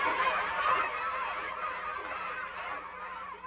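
Many schoolchildren's voices at once, a crowd of high young voices growing quieter toward the end.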